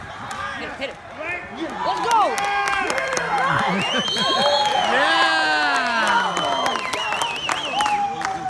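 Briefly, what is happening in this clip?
A sideline crowd of spectators and players shouting and cheering over one another, with some clapping.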